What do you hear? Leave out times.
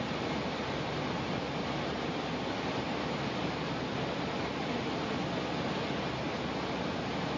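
Steady rushing airflow noise on an airliner's flight deck in cruise, even and unchanging throughout.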